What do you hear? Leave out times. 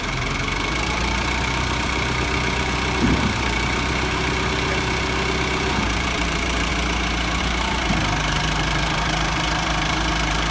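Backhoe loader's diesel engine idling steadily, its note shifting several times as the front loader bucket is lowered.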